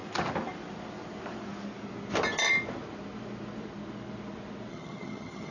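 Refrigerator door opening with a click near the start, then glass bottles clinking together sharply about two and a half seconds in, over a steady low hum.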